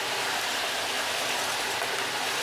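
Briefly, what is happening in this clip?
Small skincare bottles and jars being set down into a vanity drawer's storage trays: a handful of light, sharp clicks and taps spread out over a steady hiss.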